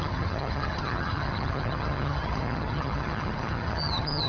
대한민국 서울특별시 서초구 잠원동 122-1번지 - Banpo Hangang Park, Birds Chirping
Banpo Hangang Park, Birds Chirping
반포한강공원, 새떼 지저귐
20 October